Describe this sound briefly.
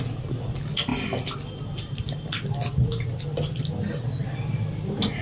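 Eating by hand from steel plates: scattered short clicks and wet smacks as fingers mix rice and egg curry and mouths chew.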